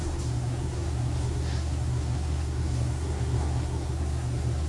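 Steady low hum with a faint hiss: background room tone with no other sound.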